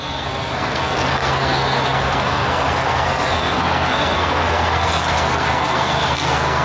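Steady rushing of water from a creek tailwater below a dam, with a few faint clicks.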